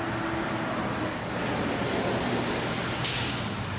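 Steady roar of traffic and construction work from a nearby interstate highway, with a hiss joining in about three seconds in.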